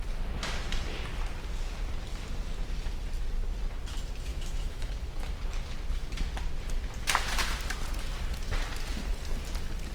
dale, Piramida, Slovenia - falling forest